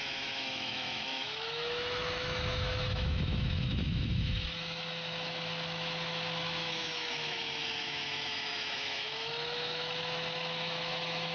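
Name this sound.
angle grinder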